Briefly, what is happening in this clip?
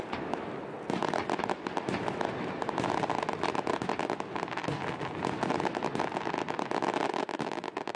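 Fireworks display.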